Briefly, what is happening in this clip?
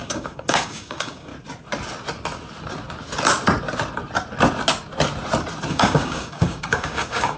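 Cardboard and wrapper packaging of a Pokémon card booster box crinkling and tearing as it is opened by hand. It comes as irregular crackles and clicks.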